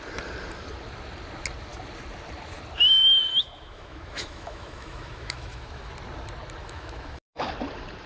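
Steady outdoor noise of wind and water at the shore, with a short, loud, high whistle about two and a half seconds in that holds one note and then rises slightly as it ends. A few light clicks sound now and then, and the sound drops out for an instant near the end.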